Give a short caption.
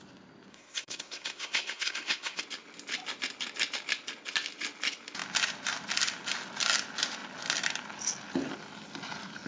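Wooden spoon stirring a thick soy milk soup with wood ear mushrooms in a saucepan, with scattered scrapes and light clicks.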